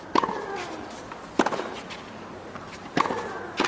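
Tennis rackets hitting the ball back and forth in a doubles rally on a hard court: four hits, the last two in quick succession, with shoes squeaking on the court between them.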